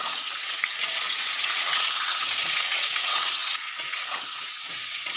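Parboiled potato chunks sizzling loudly in hot oil in a kadai while being stirred with a metal spatula. The sizzle starts abruptly just after the start and eases a little about three and a half seconds in.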